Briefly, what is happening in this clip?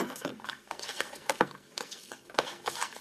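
Spoons stirring a mix of shaving foam and glue in plastic tubs: an irregular run of scrapes and light knocks of utensil on plastic.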